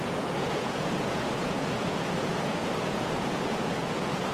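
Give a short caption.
Waterfall rushing steadily, a constant hiss of falling water with no breaks.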